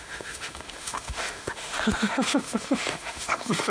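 Tibetan mastiff puppies vocalising as they play and mouth at a person, with a quick run of short sounds, each falling slightly in pitch, starting about halfway through.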